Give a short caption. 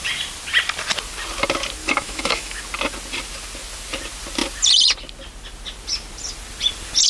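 Small bird chirping in short, high calls.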